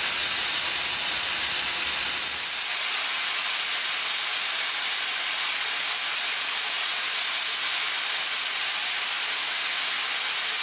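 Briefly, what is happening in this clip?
A diesel locomotive idling with a steady low hum.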